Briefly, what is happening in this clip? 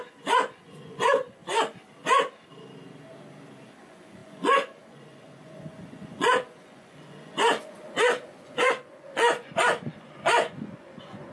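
A medium-sized dog barking repeatedly at a front-loading washing machine as its drum turns: dozens of short, sharp barks in uneven runs, with a few brief pauses.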